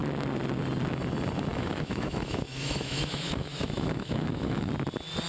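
Hexacopter's electric motors and propellers humming, heard from the camera on board, with wind rushing over the microphone in flight. Near the end the wind noise falls away and the motor pitch dips and rises as the throttle changes.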